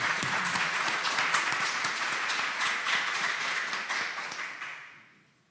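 Audience and panel applause: dense, even clapping that fades away over the last second or so.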